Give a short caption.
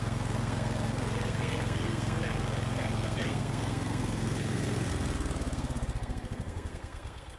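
Cub Cadet 149 garden tractor's single-cylinder Kohler engine running steadily.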